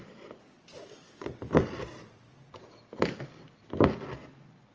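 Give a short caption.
Embroidery needle and six-strand thread passing through fabric stretched in a wooden hoop: several short, scratchy rubs and taps as the stitches are pulled through.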